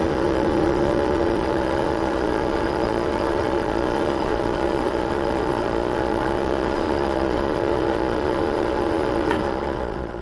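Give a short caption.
Metal lathe running with a steady hum of several fixed tones while a boring bar cuts the bolt-nose recess in a Remington 700 barrel tenon.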